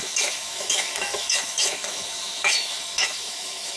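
Chicken pieces frying in oil with spices in an aluminium wok, sizzling steadily, while a metal spatula stirs them with repeated scrapes and clacks against the pan. The sharpest clack comes about three seconds in.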